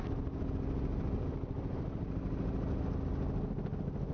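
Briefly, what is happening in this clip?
Helicopter turbine and rotor noise in a doors-off cabin, loud and steady throughout.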